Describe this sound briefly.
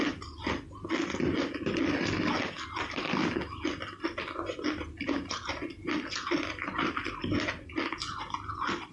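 Crushed ice being bitten and chewed close to the microphone: rapid, crisp crunching that goes on without pause.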